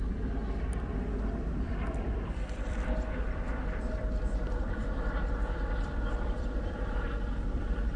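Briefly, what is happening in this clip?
Wind buffeting the microphone in a steady low rumble.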